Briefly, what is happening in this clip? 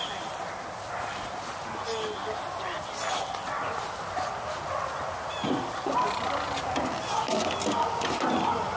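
Clunks and knocks from a garden tractor's sheet-metal body and seat as a person climbs on and settles into the seat.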